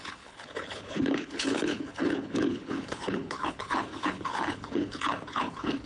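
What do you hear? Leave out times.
Thin sheets of green-coloured ice being bitten and chewed close to the microphone: a continuous run of sharp, crisp cracks and crunches.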